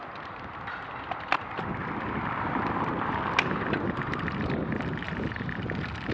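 Bicycle rolling over cobblestones: a steady rumble from the tyres on the stones with many small rattling clicks, and wind on the microphone.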